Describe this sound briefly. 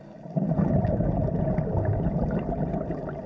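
Scuba diver breathing through a regulator, heard underwater: crackling, gurgling bubbles of exhaled air.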